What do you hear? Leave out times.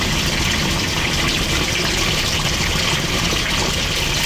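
Water running steadily, the even trickle and rush of a small stream.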